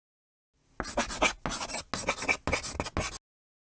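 Chalk scratching on a chalkboard in about five quick strokes, starting about a second in and stopping well before the end.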